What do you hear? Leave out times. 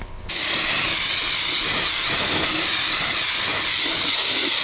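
Compressed-air paint spray gun hissing in many short bursts as the trigger is pulled and released.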